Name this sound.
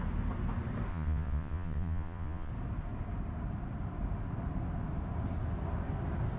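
traffic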